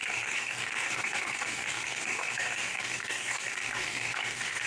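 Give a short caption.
Batter-coated shrimp deep-frying in a pan of hot oil.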